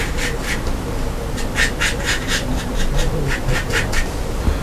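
A stiff, cut-down paintbrush scrubbing wet paint on a plastic scale-model kit, heard as a faint, irregular run of short scratchy strokes. It is hairspray chipping: the wetted top coat is starting to lift off the grey layer beneath.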